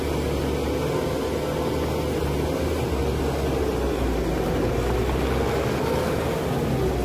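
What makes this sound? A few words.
skid steer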